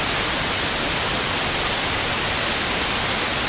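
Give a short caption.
Steady hiss of static, like white noise, even and unchanging, with most of its energy in the high frequencies.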